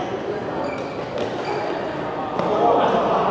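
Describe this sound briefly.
Badminton rally in a large hall: rackets strike the shuttlecock with sharp clicks several times, and shoes give short squeaks on the court mat.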